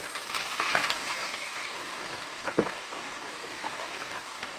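Frozen diced vegetables sizzling on a hot, oiled Blackstone flat-top griddle, as the ice and freezer moisture on them hit the hot oil. It is a dense crackling hiss, strongest in the first second or so, that slowly dies down.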